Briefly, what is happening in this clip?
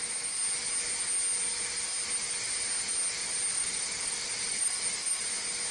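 Detroit Diesel Series 60 turbocharged inline-six diesel running at full throttle under steady dynamometer load at about 2,000 rpm. It is loud and unchanging, with a steady high whine over the engine noise.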